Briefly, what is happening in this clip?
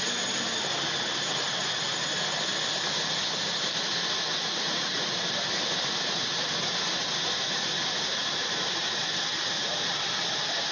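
Steady, high-pitched drone of insects over an even hiss of forest ambience, unchanging throughout.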